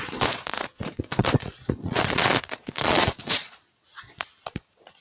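Close rustling and scraping handling noise in a run of bursts, loudest between about one and a half and three seconds in, then a few light clicks near the end.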